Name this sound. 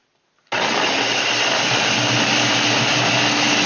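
blender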